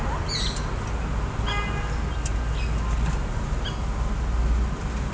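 Birds chirping now and then in the background, short high calls about once a second, over a steady low rumble.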